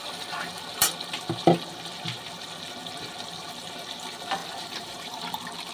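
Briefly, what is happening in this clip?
Thin cooked dal poured from a steel pot into a hot kadai of tomato masala: a steady run of splashing liquid as the pan fills.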